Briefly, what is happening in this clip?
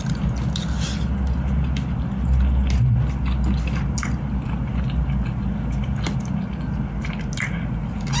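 A man chewing mouthfuls of rice, fried eggplant and ham, with scattered light clicks and scrapes of a plastic fork and spoon in a plastic food tub. A steady low hum runs underneath.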